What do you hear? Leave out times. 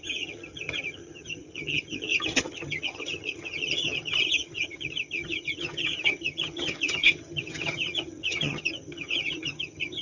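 A flock of young broiler chicks peeping continuously, many short high cheeps overlapping, with a few sharp clicks among them.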